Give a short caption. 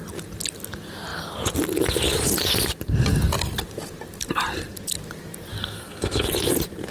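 Close-miked eating: spicy soupy Maggi instant noodles slurped up from the bowl and chewed, in repeated irregular mouthfuls, with a few short clicks between them.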